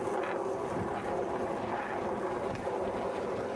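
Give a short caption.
Skateboard wheels rolling on smooth concrete.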